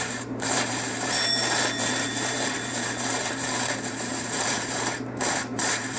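Flux-cored wire arc of a lithium-battery gasless semi-automatic welder crackling as it welds 3 mm steel plate at the maker's recommended 17 V, 50 A. At this setting the current is too weak. The crackle starts about half a second in and stops near the end.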